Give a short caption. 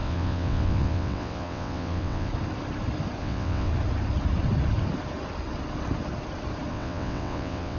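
Mobile crane's diesel engine running under load as it swings a steel truss bridge, its low rumble rising and falling.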